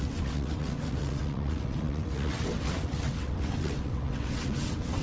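A cloth rubbed quickly back and forth over the wooden edge of a cabinet, scrubbing off old grease buildup: a run of soft rubbing strokes over a steady low hum.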